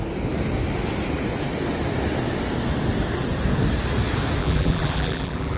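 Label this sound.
ocean waves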